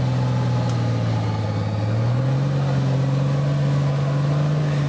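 Nissan Patrol 4x4's engine running hard under load as it climbs through deep mud. The revs sag about two seconds in, then pick up again and hold steady.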